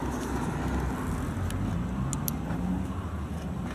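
A car's engine running with a low steady rumble, its note rising slowly through the middle, with two light clicks about two and a half seconds in.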